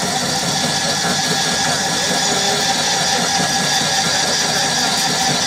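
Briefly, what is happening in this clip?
Homemade belt-driven lathe powered by a two-speed washing-machine motor, running steadily.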